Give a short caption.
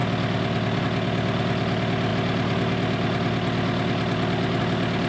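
Isuzu diesel generator engine running steadily, a low even drone with a strong fixed pitch.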